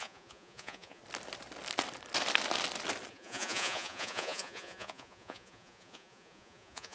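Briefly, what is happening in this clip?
Plastic packaging of a pack of disposable pull-up diapers crinkling as it is handled and turned over, in several spells.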